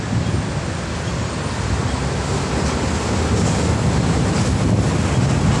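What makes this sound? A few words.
traffic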